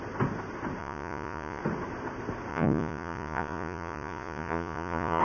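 Old open touring car's engine starting up about three-quarters of the way through and running loudly. Before that there is only the hiss of an old film soundtrack and a few short knocks, the loudest about halfway through.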